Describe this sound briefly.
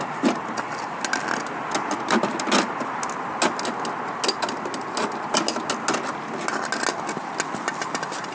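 Sharp, irregular plastic clicks and knocks from a toy garbage truck's lifting arm and miniature wheelie bins being worked by hand, over a steady background hiss.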